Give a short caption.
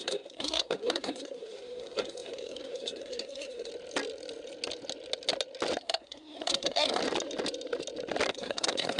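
Mountain bike riding down a rocky trail: constant rattling and clattering of the bike over the rocks, with a steady hum underneath.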